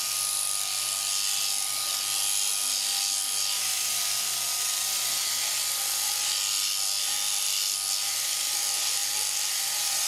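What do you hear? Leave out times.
Sheep shearing handpiece on an overhead drive running steadily as it cuts through the fleece: a constant mechanical whir with a steady hum and a high buzzing hiss.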